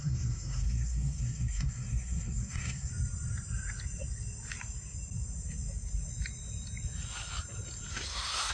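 Insects shrilling in a steady chorus of several high tones, over a low rumble. Scattered small clicks throughout and a brief loud rustle about eight seconds in.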